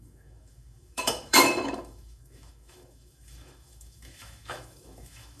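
A wooden spoon knocks twice as it is put down by the ceramic mixing bowl, the second knock louder with a brief ring. Faint rustling follows as hands work the crumbly sellou mixture in the bowl.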